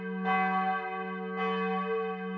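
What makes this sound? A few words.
church bell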